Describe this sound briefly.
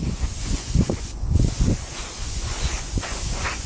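Compressed-air paint spray gun hissing as it sprays red paint, the hiss stopping briefly several times as the trigger is released, with gusts of wind buffeting the microphone.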